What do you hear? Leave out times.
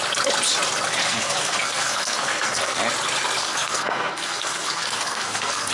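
A steady rushing noise like running water.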